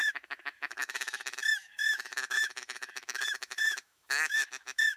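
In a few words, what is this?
duck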